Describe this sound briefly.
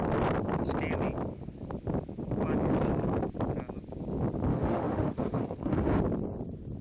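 Wind buffeting a phone's microphone.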